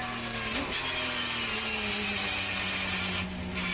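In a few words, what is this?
race car engine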